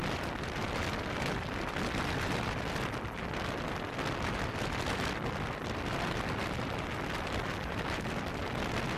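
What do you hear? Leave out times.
Loud, steady wind noise on the microphone of a motorcycle at highway speed, over the running of a 1992 Kawasaki Zephyr 550's air-cooled inline-four engine.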